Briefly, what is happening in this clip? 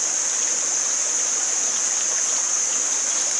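Insects keeping up a steady, unbroken high-pitched drone, over a faint even background hiss of the surroundings.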